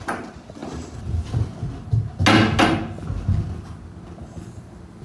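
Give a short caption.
Phone-handling noise and footsteps while walking.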